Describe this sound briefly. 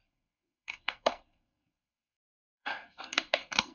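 Utility knife slicing through cardboard in short, crisp strokes, coming in small bursts with pauses between.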